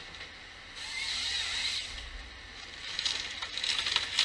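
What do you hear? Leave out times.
Timberjack 1470D harvester head processing a spruce stem.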